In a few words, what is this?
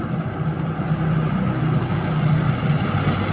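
brazing torch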